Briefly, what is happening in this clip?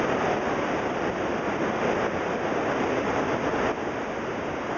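Niagara Falls: the steady rush of a vast volume of water plunging over the crest.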